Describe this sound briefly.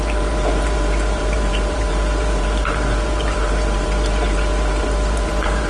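Aquarium background.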